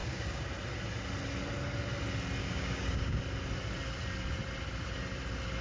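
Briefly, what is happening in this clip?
Heavy diesel construction machinery running steadily, its engine note shifting and rising a couple of times as it is worked.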